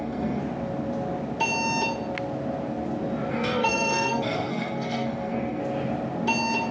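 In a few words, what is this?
elevator beep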